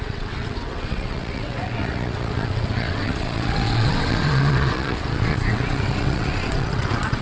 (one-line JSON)
{"title": "Saundatti, Near Khadi Kendra, Between temple and market", "date": "2011-02-19 19:12:00", "description": "India, Karnataka, Temple, Market, cow, Bell, Binaural", "latitude": "15.77", "longitude": "75.11", "altitude": "672", "timezone": "Asia/Kolkata"}